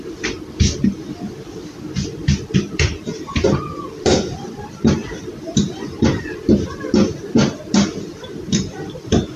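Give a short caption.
Irregular sharp taps and slaps as hands pat and spread a thin oiled sheet of msemen dough on a table, about twenty in all.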